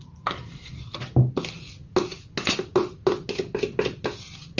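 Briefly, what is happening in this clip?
Metal spoon scraping mascarpone out of a plastic tub, a run of short irregular scrapes and taps against the plastic.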